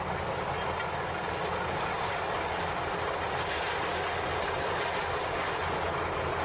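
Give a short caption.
Shantui SD22K crawler bulldozer working, its diesel engine running steadily under load with the clanking clatter of its steel tracks as it pushes snow and ice.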